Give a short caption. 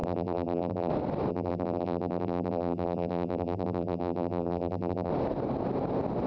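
Heavy wind rushing over the microphone of a riding motorcycle, with the two-stroke engine of a Yamaha TZR250 running faintly underneath at a steady cruising pace.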